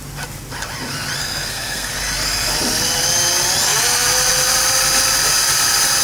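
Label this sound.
power drill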